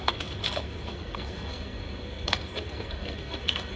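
A metal spoon clicking and scraping against the inside of a plastic cup while fishing out pineapple pieces, a few scattered light clicks.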